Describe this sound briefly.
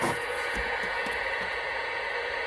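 Cobra 19 Ultra III CB radio's speaker hissing with steady static.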